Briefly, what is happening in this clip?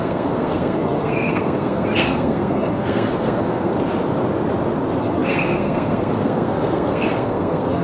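Small birds chirping over a steady low outdoor hiss.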